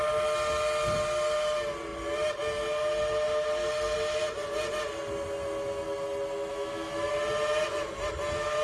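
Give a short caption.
Steam whistle of the Dollywood Express locomotive Cinderella, blown by the engineer in long held blasts: a chord of several notes sounding together that swells and bends slightly in pitch.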